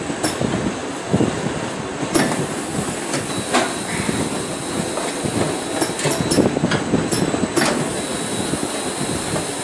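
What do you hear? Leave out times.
Bottle shrink-wrapping machine running.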